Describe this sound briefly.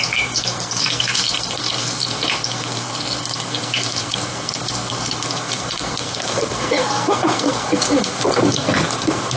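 Hot oil sizzling in a wok as whole spice seeds fry and sputter in it, with many small crackles and pops: spices being tempered in oil.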